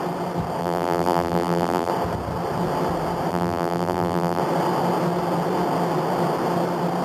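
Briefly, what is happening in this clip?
Steady rush of wind and churning sea on an open ship's deck, with a low steady machinery hum underneath.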